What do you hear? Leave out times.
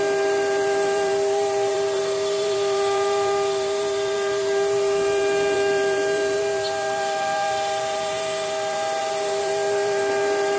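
CNC router spindle running at high speed while its small end mill cuts a shallow pocket in a wood board: a steady whine of several held tones, with some of the higher tones dropping out and coming back as the cut moves along.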